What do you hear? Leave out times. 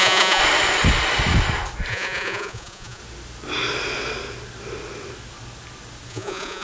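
A man breathing hard while straining to flex, about seven separate forceful breaths.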